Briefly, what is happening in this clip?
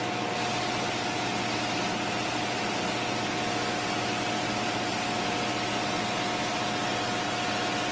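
Steady drone of ship's engine-room machinery running, with a few held hum tones over a noisy wash.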